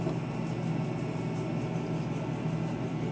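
Steady low hum with an even hiss of room background noise, unchanging throughout, with a few faint small ticks over it.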